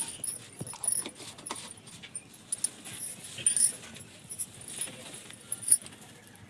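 Glass and metal bangles on a wrist jingling and clinking in irregular bursts as the hand tends a wood fire in a clay stove, with scattered sharp clicks and knocks. The loudest knocks come about three and a half and five and a half seconds in.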